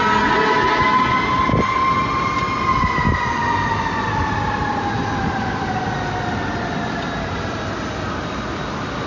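Emergency vehicle siren wailing: one slow rise in pitch, then a long slow fall over several seconds. Two sharp knocks come about two and three seconds in.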